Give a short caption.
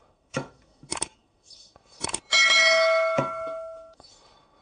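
A meat cleaver chops through bone-in pork loin onto a wooden stump block in about ten sharp chops.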